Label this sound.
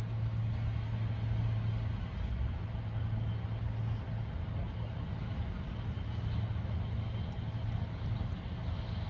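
rumble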